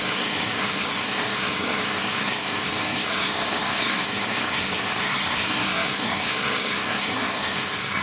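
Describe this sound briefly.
Pressure washer running steadily: a small engine's even drone under the hiss of the high-pressure water jet from the spray wand.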